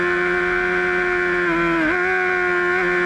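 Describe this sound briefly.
Honda sportbike engine running hard at high, steady revs on a track straight, heard from the bike itself.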